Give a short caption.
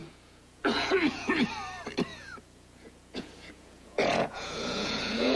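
A man coughing in several hacking fits, the cough of a man suffering from tuberculosis.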